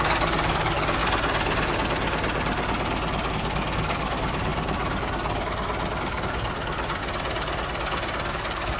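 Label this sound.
tractor engine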